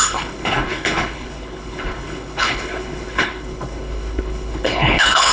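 Clinks and taps of small glass spice bowls against an enamelled pot as spices are tipped in: a handful of separate clinks, then a quicker run of them near the end.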